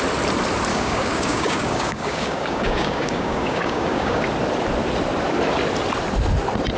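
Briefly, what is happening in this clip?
Mountain river water rushing steadily over rocks, with a few brief knocks and low thumps on top.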